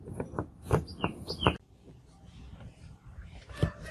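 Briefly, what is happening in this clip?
Sparse sharp clicks and taps from small diecast model car parts being handled and pressed together.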